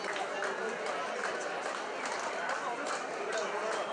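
A crowd of many people talking at once: a steady babble of overlapping voices, with scattered short, sharp sounds throughout.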